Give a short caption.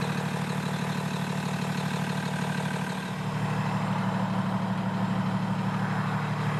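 Freightliner M2 truck's red Cummins diesel engine idling steadily.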